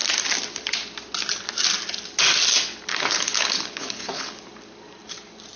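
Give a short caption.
Clear plastic zip-lock bag and plastic separator sheets crinkling and rustling as frozen kebab patties are handled and slid into the bag.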